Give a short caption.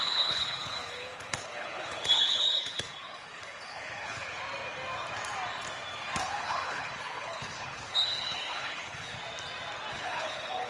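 Sounds of a volleyball rally in a large gym: many overlapping voices of players and spectators calling out, with short high squeaks of sneakers on the court floor several times and sharp knocks of the ball being played.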